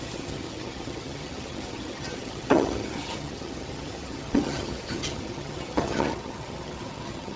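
Wooden spatula knocking and scraping against a stainless steel skillet while stirring cooked vegetables: a sharp knock almost three seconds in, then more around four and a half, five and six seconds, over a faint steady hum.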